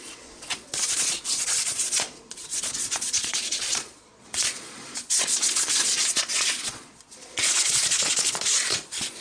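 A G10 knife scale being hand-sanded on fine-grit sandpaper: quick back-and-forth rubbing strokes in runs of a second or two, with brief pauses.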